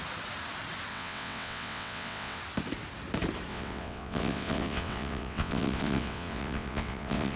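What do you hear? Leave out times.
Water running over a small rock cascade.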